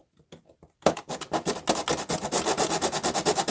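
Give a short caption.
Small hand saw cutting through a 00 gauge model railway rail held against a metal guide: several short bursts of sawing strokes.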